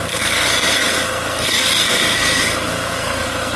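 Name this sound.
wood lathe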